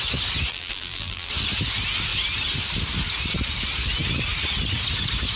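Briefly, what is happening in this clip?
A huge flock of grackles calling all at once: a dense din of many short, rising squeals.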